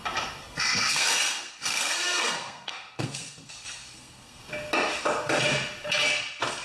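Handheld power driver running mower-engine mounting bolts up into the aluminium engine base, its motor whirring in short runs with a pitch that sags and picks up again, followed by a cluster of clunks and knocks as the mower deck is handled.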